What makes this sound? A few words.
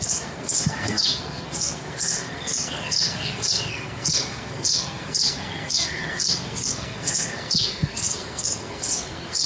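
sparrow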